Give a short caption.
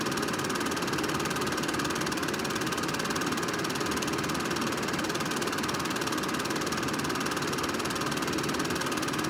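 Movie projector running steadily: an even mechanical whir with a faint steady hum in it, unchanged across the changing shots.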